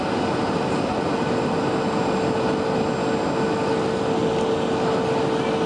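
Cabin noise of a Boeing 757-200 on final approach: a steady rush of engine and airflow with a constant hum.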